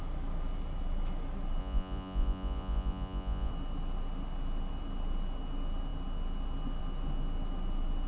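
An R32 New York subway car running, heard from on board: a steady loud rumble of wheels and motors with a thin, steady high whine over it.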